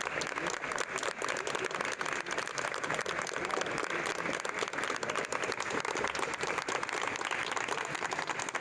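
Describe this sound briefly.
A crowd clapping steadily: sustained applause made of many quick, overlapping hand claps.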